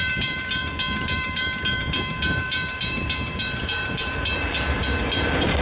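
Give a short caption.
Diesel locomotive horn held in one long chord, its pitch sagging slightly, as a train ploughs through deep snow.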